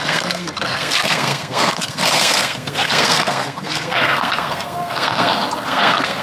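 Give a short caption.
Slalom skis carving and scraping on hard, icy snow in a quick run of sharp turns, with gate poles struck and knocked aside as the racer clears them.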